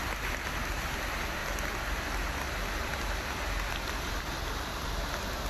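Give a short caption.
Heavy rain pouring down in a steady hiss, with a low rumble underneath.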